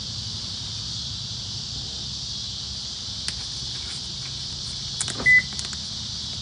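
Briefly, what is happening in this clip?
Steady high chirring of crickets, with a handful of short clicks and knocks from handling the oil bottle and funnel over the engine bay.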